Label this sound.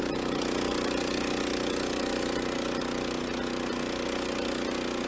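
sawmill engine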